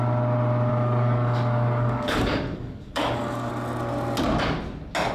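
Electric cable hoist humming steadily as it winches an oryx carcass up on a gambrel. The motor stops twice briefly, with a clatter each time, then starts again.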